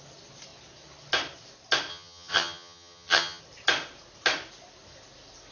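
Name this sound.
clicks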